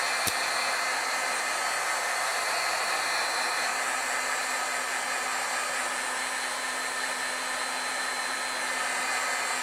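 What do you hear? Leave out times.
Handheld craft heat gun (embossing heat tool) running steadily, blowing air with a faint steady whine, as it heat-sets wet dye ink on glossy card stock to stop the ink lifting.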